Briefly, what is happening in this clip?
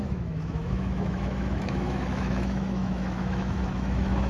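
A Kubota SVL75-2 compact track loader's 74 hp Kubota diesel engine running.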